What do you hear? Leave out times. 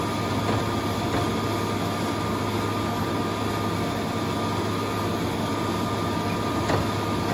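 Engine running at a steady speed: an unchanging hum with a constant high whine over it.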